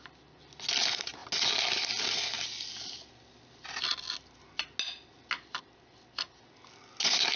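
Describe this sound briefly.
A metal spoon scooping and pushing fine sand around a terracotta dish: gritty scraping in three spells, with a few sharp clinks of the spoon against the dish in between.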